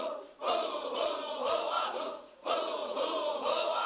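Zikr chanting by a group of men in unison, one short devotional phrase repeated about every two seconds with a brief break for breath between repetitions.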